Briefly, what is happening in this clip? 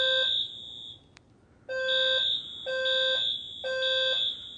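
Several fire alarm horns sounding together in the Code 3 temporal pattern.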